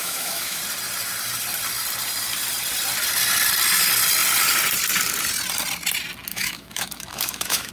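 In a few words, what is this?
handling noise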